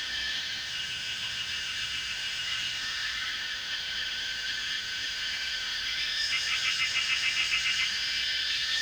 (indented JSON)
{
  "title": "中路坑, 桃米里, Puli Township - Cicada and Bird sounds",
  "date": "2016-06-06 17:50:00",
  "description": "Cicada sounds, Bird sounds, Frogs chirping\nZoom H2n Spatial audio",
  "latitude": "23.95",
  "longitude": "120.92",
  "altitude": "539",
  "timezone": "Asia/Taipei"
}